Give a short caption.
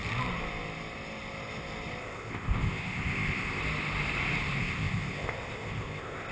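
Jet ski engine running under way, its pitch stepping up and down several times as the throttle changes.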